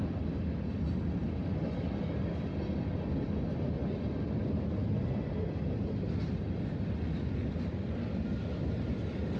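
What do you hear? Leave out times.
Freight cars of a manifest train rolling steadily past a grade crossing.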